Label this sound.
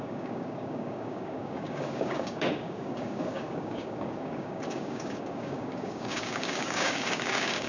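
room noise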